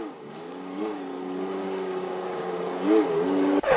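Pickup truck engine running at low speed, with brief rises in pitch about a second in and again near the end. Just before the end, a sudden, louder noisy sound cuts in over it.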